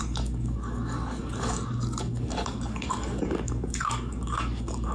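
Close-up chewing and biting of fried chicken, with scattered small crunches of the breaded crust and a few sharper crunches about three and a half to four and a half seconds in.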